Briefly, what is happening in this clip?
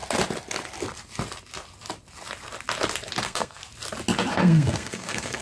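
Packaging crinkling and rustling as a well-wrapped parcel is unwrapped by hand, in irregular, scattered crackles.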